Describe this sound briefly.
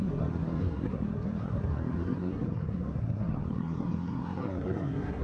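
A motor vehicle's engine idling with a steady low hum in street traffic.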